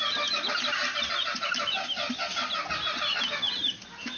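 A pen of half-grown gamefowl chicks chirping together: many short, falling peeps overlapping without a break.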